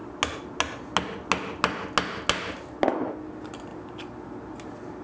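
Mallet tapping a metal eyelet setter down onto an eyelet and anvil, setting the eyelet through leather: eight quick light taps, about three a second, then one harder final blow a little past two and a half seconds in.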